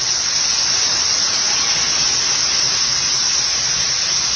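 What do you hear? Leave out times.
Steady high-pitched hiss with a low, wavering hum underneath, unchanging throughout: background noise of a phone recording indoors.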